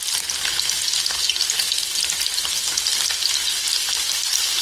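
Chopped garlic frying in hot oil with cumin seeds for a tadka: a steady sizzle full of small crackles and pops, breaking out suddenly as the garlic goes into the oil.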